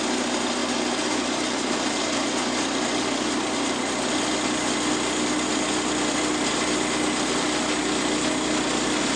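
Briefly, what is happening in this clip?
Portable bandsaw mill's gas engine running steadily as the band blade cuts through a balsam fir log.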